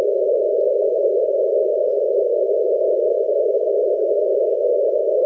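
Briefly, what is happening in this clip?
HF receiver audio in CW mode on the 30-metre band: a steady hiss of band noise squeezed through a narrow CW filter, with faint Morse from the pileup of stations calling a DXpedition.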